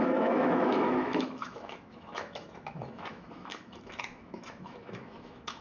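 A loud breathy blow through pursed lips lasting about a second and a half, then close-miked chewing of grilled jalapeño with soft wet mouth clicks.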